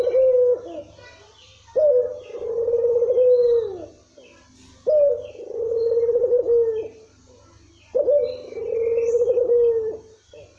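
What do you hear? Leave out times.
Puter dove (ringneck or Barbary dove) cooing over and over.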